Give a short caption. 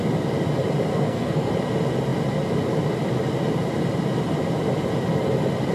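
Steady flight-deck noise of a CRJ700 airliner on final approach with flaps at 45: an even rush of airflow and engine sound with faint steady high whines, unchanging throughout.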